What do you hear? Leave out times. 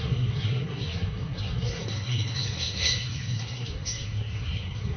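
Pineapple green-cheeked conures chirping and squawking in short calls, with bursts of wing flapping, over a steady low hum.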